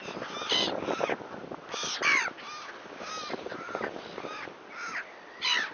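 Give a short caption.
A flock of gulls, black-headed gulls among them, calling again and again: many short calls that slide in pitch and overlap each other throughout.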